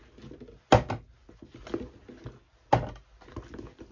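Rummaging in a bag to take items out: rustling and light handling noise, with two sharp knocks about a second in and just before three seconds as things bump together.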